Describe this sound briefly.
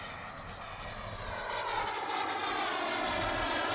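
Turbine engine of a radio-controlled Mirage 2000C scale model jet whining as the jet makes two fly-by passes, the sound swelling and sweeping in pitch with each pass.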